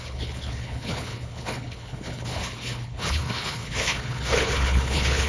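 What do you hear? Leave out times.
Cloth rag wiping and rubbing around the truck's oil filter housing during cleanup.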